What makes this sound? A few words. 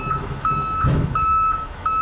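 backup alarm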